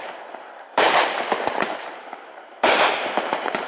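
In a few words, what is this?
firework cake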